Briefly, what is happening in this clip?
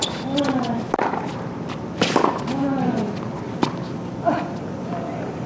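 A tennis rally on a hard court.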